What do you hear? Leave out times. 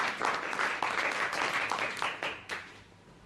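Audience applauding.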